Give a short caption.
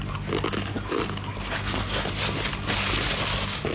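A corn chip being crunched and chewed in the mouth.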